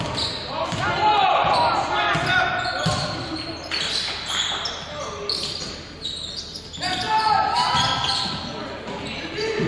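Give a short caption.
A basketball dribbled on a hardwood gym floor.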